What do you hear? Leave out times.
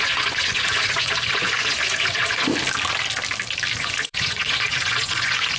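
Hot cooking oil sizzling and crackling in a wok as fried shallots and garlic are scooped out with a wire strainer.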